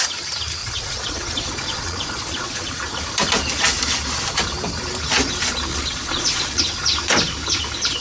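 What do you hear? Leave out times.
Split bamboo strips and poles knocking and clattering as they are handled and woven into a wall.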